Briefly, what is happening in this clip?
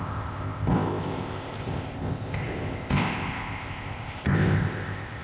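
Wallyball ball being struck by hands and rebounding off the court walls and floor.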